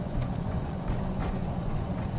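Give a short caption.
Diesel engine of a Mack five-ton truck running steadily at highway speed, heard from inside the cab as a low drone with road noise.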